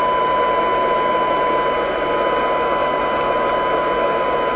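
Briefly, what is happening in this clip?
Steady test tone from a CB radio receiver playing a signal generator's modulated test signal.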